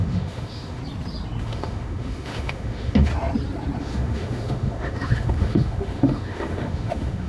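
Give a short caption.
Scattered clicks and knocks of metal parts being handled as the wiper motor and linkage assembly is worked loose from the cowl.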